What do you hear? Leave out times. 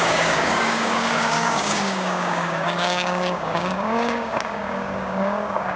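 Turbocharged five-cylinder Audi quattro sliding past on ice, its engine running hard.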